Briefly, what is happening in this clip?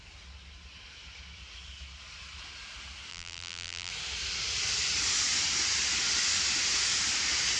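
Electric passenger train running past on the line.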